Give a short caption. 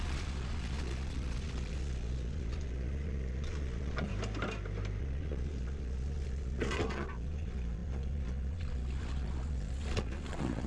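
Compact excavator's diesel engine running steadily while its bucket digs through a beaver dam in a stream.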